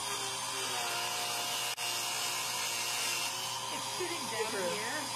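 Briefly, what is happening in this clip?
A small handheld rotary tool with a thin cutting disc cutting through the wall of a copper box: a steady high-speed whine whose pitch shifts as the disc bites.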